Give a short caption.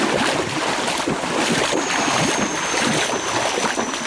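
Footsteps wading through a shallow, stony stream, with irregular splashing and sloshing of water at each step.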